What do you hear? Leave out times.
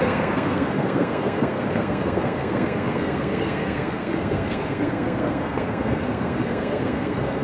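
An electric locomotive-hauled passenger train rolls across a bridge.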